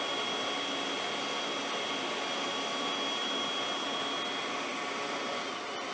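Steady hiss of running machinery with a thin high whine that stops shortly before the end.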